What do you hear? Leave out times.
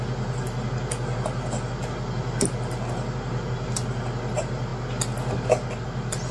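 Razor blade scraping dried super glue off a glass screen protector: irregular small clicks and ticks as the blade catches on the hardened glue, over a steady low hum.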